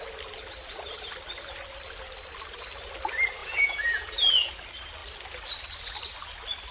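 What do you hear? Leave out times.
Outdoor ambience: a steady hiss of background noise.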